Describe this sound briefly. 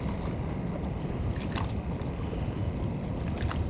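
Steady wind rushing over a GoPro action camera's microphone, with a few faint clicks from hands on a fishing rod and spinning reel.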